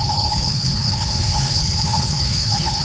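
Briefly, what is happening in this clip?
Forest ambience: a steady high-pitched insect drone, with a short mid-pitched call repeated over and over at an even pace and a low rumble underneath.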